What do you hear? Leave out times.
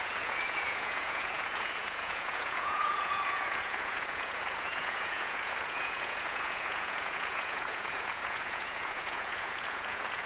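Studio audience applauding steadily.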